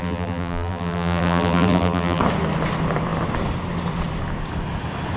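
An engine running steadily with a low, even hum, and wind buffeting the microphone, most in the first half.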